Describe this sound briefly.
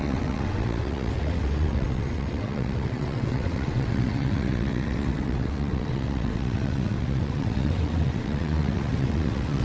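Road traffic in a city street: car engines running and passing in a steady low rumble.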